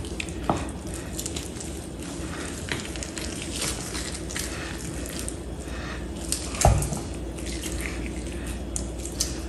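Raw chicken leg quarter being skinned by hand: faint wet squishing as the skin is peeled back from the meat, with scattered small clicks and one slightly louder bump about six and a half seconds in.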